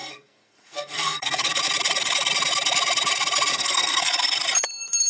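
Hand hacksaw cutting M6 threaded rod held in a bench vise: a fast, steady run of strokes with a ringing, scratchy edge that stops abruptly near the end, followed by a short metallic ring.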